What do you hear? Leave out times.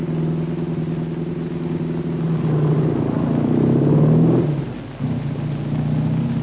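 Motorcycle engine running steadily.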